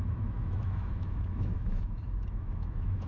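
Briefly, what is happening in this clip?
Steady low rumble of a moving car's engine and tyres on the road, heard inside the cabin.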